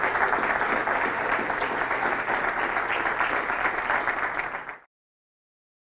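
Audience applauding at the end of a lecture, a dense, even clapping that cuts off abruptly about four and a half seconds in.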